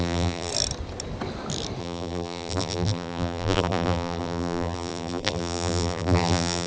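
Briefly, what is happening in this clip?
Large fixed-spool spinning reel being cranked under load as a hooked shark is played, its gears ratcheting and whirring, with scattered sharp clicks.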